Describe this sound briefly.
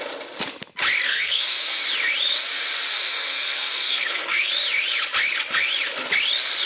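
Electric motor and drivetrain of a Tamiya RC drift car, heard up close from on board: a high whine that climbs and levels off again and again with repeated bursts of throttle, cutting out briefly a few times.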